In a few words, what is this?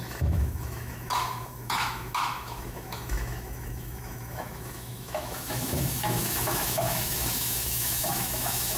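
frying pan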